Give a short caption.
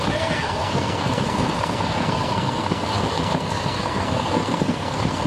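Parade vehicles driving slowly past with engines running.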